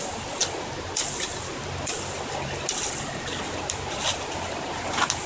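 Small twigs snapping sharply as a conifer bough is broken up by hand: six crisp snaps, roughly one a second.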